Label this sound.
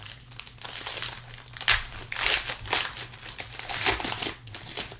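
foil wrapper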